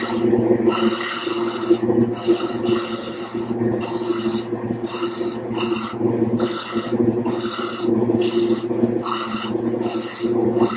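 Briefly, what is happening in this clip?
Black walnut block being sanded on a spinning sanding disc mounted on a lathe, with the motor humming steadily.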